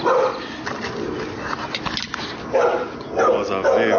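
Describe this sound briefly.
A dog barking repeatedly, with a few sharp clicks in between.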